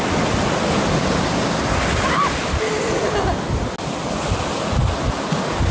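Ocean surf breaking and washing up the beach, a steady rush, with wind buffeting the microphone in low gusts, most strongly about five seconds in.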